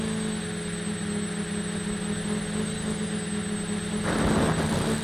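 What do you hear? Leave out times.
Electric motors and propellers of a camera-carrying RC drone in flight, heard from its onboard camera as a steady buzzing hum, its propellers poorly balanced by the owner's account.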